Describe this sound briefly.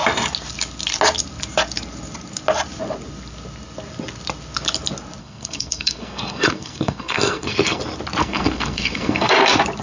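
A spoon clinking and scraping in a small saucepan as cooked rice is stirred into ramen broth, with wet mixing sounds and irregular sharp knocks.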